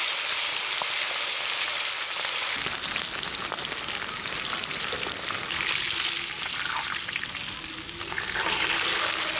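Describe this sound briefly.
A whole red pomfret sizzling steadily as it shallow-fries in sesame (gingelly) oil on a large griddle, with a few sharp clicks of a metal spatula against the pan.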